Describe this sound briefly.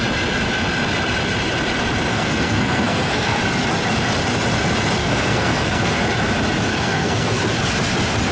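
A loaded container freight train rolling past, its wagons clattering steadily over the rails, with a steady high whistle running through it.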